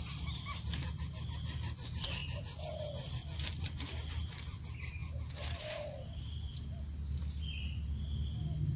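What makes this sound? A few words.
crickets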